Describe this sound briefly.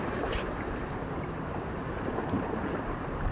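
Steady wash of the sea against a rocky shore, with wind on the microphone.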